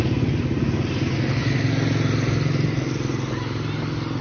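Motorbike engine running close by, loudest at the start and slowly fading as it moves away.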